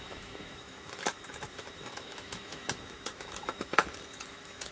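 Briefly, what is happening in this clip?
Scattered small clicks and taps of plastic and metal parts as a goto motor unit is slotted onto an EQ5 equatorial mount's right ascension axis and worked into place by hand.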